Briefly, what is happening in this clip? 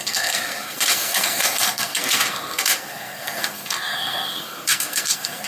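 Magna-Tiles magnetic plastic building tiles clicking and clacking against each other as they are picked up and snapped together edge to edge, in irregular sharp clicks with a few louder snaps.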